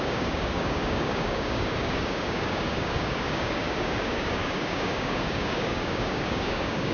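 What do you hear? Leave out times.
Steady rushing noise of a rough, windblown sea: breaking surf and strong wind, with no let-up.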